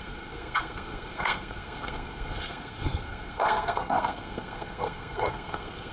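Concrete paving blocks being pushed together by hand on a sand bed, clacking against each other in a few short, sharp knocks, with a small cluster of them midway.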